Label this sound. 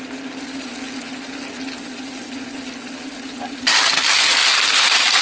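bread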